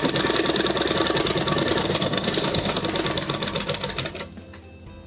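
Domestic sewing machine running fast, its needle making a rapid, even clatter as a saree edge is stitched. It stops abruptly about four and a half seconds in.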